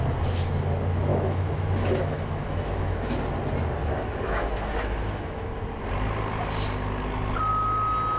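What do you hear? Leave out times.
Heavy diesel equipment running with a low rumble.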